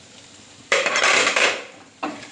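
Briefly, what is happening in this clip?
Wooden spatula scraping and stirring dry spice powders in a metal kadai.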